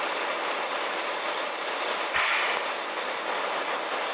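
Crane truck running steadily, its engine and hydraulics giving an even mechanical noise, with one sharp knock about two and a half seconds in.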